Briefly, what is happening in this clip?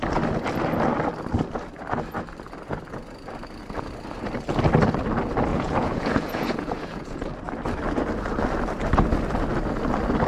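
E-bike ridden over rough ground: tyre noise and frame rattle, full of small knocks and jolts, with wind buffeting the microphone.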